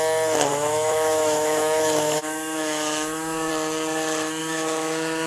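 Ryobi Easy Edge 18 V cordless string trimmer running, its electric motor and spinning line giving a steady whine while it edges grass along a sidewalk. The pitch dips briefly about half a second in, and the sound turns slightly quieter about two and a half seconds in.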